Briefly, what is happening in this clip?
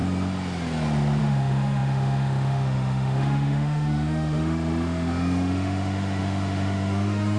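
Engine of a caged Jeep rock crawler running under load as it climbs over boulders.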